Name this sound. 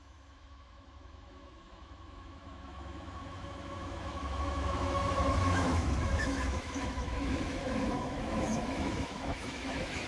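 diesel locomotive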